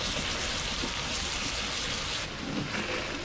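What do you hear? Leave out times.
Food frying and sizzling in a pan over a campfire, with stirring and scattered small clicks.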